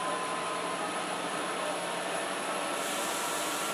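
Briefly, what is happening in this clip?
Diesel locomotives leading a CN freight train approaching: a steady engine and cooling-fan roar that slowly grows louder, with a faint steady whine on top.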